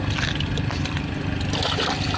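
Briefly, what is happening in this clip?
Scattered short splashes and knocks of a hand net working in a shallow muddy pool.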